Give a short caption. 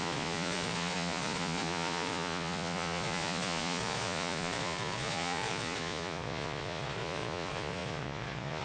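A pack of big-block dirt Modified race cars with V8 engines running hard around the track in a loud, continuous engine din.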